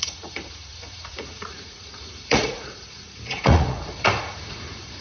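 Three sharp knocks, about 2.4, 3.5 and 4.1 seconds in; the middle one is the loudest and has a low thud under it.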